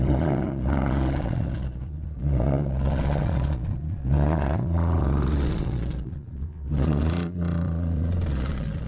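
Lexus LS430's V8 engine revved four times, its pitch rising and falling each time, with a knocking rattle from the exhaust: the aftermarket RSA muffler cans have started knocking.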